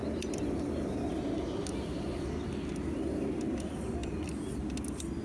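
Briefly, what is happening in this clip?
Steady low background hum with a few faint, scattered clicks of a metal 8 mm nut driver working the anemometer's top hex nut as it is unscrewed.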